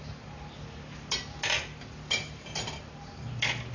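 Metal ladle clinking against a large metal pan while stirring soup, several sharp clinks in the second half, the last as the ladle is set down.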